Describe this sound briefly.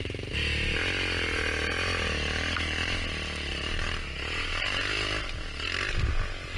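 Four-stroke dirt bike engines running and revving unevenly as a bike is worked over rough forest ground, with clattering and scraping.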